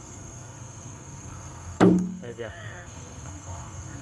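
A plastic wiffle ball strikes the wooden plywood strike-zone board once, about two seconds in: a sharp knock with a short hollow ring, the sign of a pitch taken and hitting the target. A steady high insect buzz runs underneath.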